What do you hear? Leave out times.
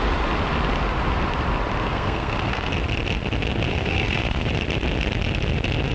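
Falcon 9 first stage's nine Merlin 1D engines during ascent, heard from a distance as a steady deep rumble.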